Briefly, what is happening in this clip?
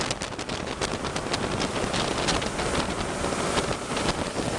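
A jet boat running at speed on a river: wind buffeting the microphone and water rushing and spraying off the hull, with the boat's engine running steadily underneath.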